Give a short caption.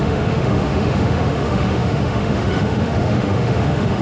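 Long escalator running: a steady mechanical rumble from the moving steps and drive, with a faint steady hum.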